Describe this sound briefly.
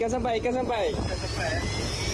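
Electric jigging reel winding in line against a hooked fish, its motor whine rising and falling in pitch several times over a steady low rumble.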